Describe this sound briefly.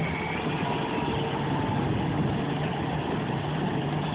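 Diesel engines of a New Holland TD75D and an Erkunt 80.4 tractor running hard under heavy load, pulling against each other in a tug-of-war; a steady, loud engine drone.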